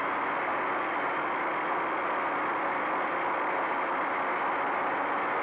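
Quadcopter's electric motors and propellers buzzing steadily in flight, heard close up through the onboard camera's microphone, with a faint hum that wavers slightly in pitch.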